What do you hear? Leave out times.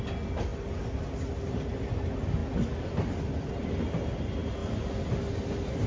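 Express train rolling slowly out of a station yard, heard from an open door of a coach.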